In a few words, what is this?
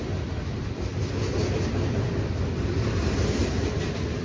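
freight train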